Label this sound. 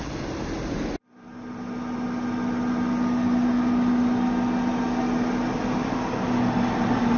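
diesel train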